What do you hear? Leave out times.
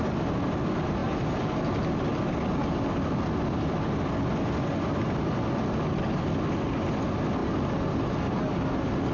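Inside a LAZ-695N bus under way: the steady drone of its engine along with road noise.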